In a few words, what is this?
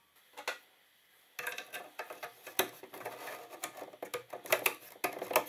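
clicking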